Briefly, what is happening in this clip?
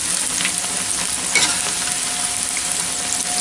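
Coriander-leaf pakoras deep-frying in hot oil in a kadai.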